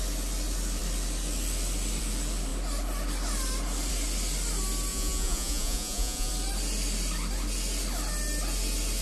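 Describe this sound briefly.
Steady low mains hum with an even, fan-like whir of running electrical equipment.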